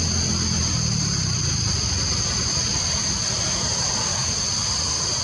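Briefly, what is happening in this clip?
Steady, high-pitched chorus of insects, holding two even tones throughout, with a low background rumble underneath.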